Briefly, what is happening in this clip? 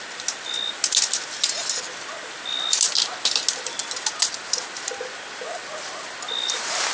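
Naturehike Cloud Up 2 tent being pitched by hand: nylon fabric rustling and flapping, with many sharp clicks and taps as the tent and its poles are handled.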